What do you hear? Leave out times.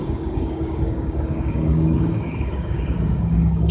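Ride on a motorcycle through city traffic: wind buffeting the microphone over the motorcycle's engine and the surrounding cars and trucks.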